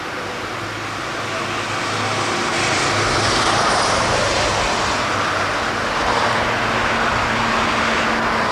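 Street traffic: a motor vehicle passing close by, its rushing noise swelling about three to four seconds in and staying loud.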